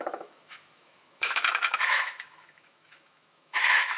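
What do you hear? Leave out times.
Kitchen handling sounds: plastic food-storage container lids clicking and knocking, a spoon scooping and scraping Greek yogurt onto fruit in a glass dessert cup.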